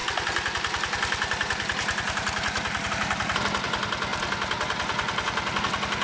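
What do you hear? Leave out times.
Yanmar single-cylinder diesel engine of a Quick G1000 hand tractor running steadily under load as it works through paddy mud, a fast even chugging beat.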